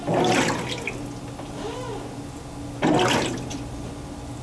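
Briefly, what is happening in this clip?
Hotpoint HTW240ASKWS top-load washer in its wash agitation phase.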